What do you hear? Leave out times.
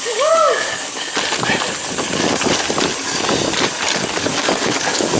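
Mountain bike riding a dirt and leaf-litter trail: tyres crunching and the bike rattling over bumps.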